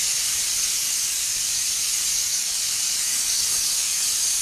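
Stovetop pressure cooker venting steam under pressure while the dal cooks: a loud, steady hiss.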